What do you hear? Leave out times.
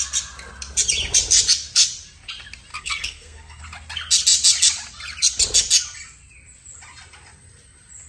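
A flock of budgerigars chattering.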